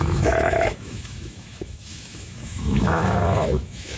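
North Country Cheviot yearling rams bleating: two calls, each just under a second long, one right at the start and one about three seconds in, the second with a wavering pitch.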